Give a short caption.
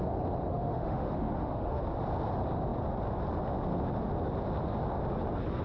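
Steady rush of wind buffeting the microphone and water hissing along the hull of a racing catamaran sailing at speed.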